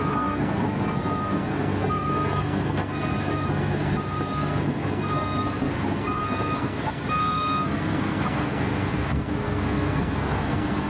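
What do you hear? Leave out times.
Komatsu PC300LC excavator's six-cylinder turbo diesel engine running steadily while its travel alarm beeps in a regular rhythm as the machine tracks.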